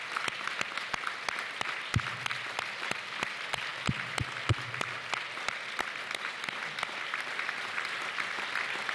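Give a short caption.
Large audience applauding in a standing ovation.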